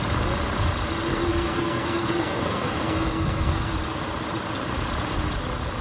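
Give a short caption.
A car engine idling steadily under a constant hiss.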